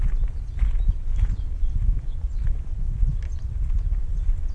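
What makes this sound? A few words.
footsteps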